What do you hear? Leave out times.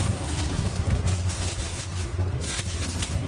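Steady low rumble of road traffic under quick crackling rustles of plastic gloves and bags being handled.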